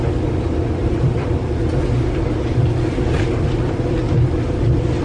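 A steady low mechanical hum, with a few faint scrapes of a metal spoon digging chicken base out of a jar.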